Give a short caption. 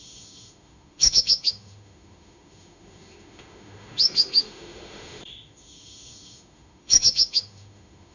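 Siri-siri songbird singing.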